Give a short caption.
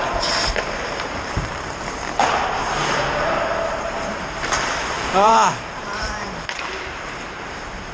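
Ice hockey game heard from the players' bench: a steady rink din broken by sharp cracks and thuds of sticks, puck and boards, with players' indistinct shouts.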